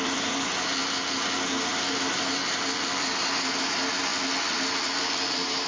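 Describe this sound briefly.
Two-stage raffia plastic recycling machinery running: a loud, steady motor drone with held hum tones over a wide hiss.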